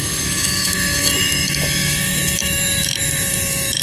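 Pump of a bolt pull-tester running with a steady whine and hum as it loads a wedge bolt in rock. A few faint ticks come through over it.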